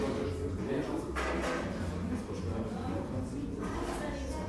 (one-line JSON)
{"title": "Zürich West, Schweiz - Wurst & Moritz", "date": "2014-12-31 12:30:00", "description": "Wurst & Moritz, Hardstr. 318, 8005 Zürich", "latitude": "47.39", "longitude": "8.52", "altitude": "409", "timezone": "Europe/Zurich"}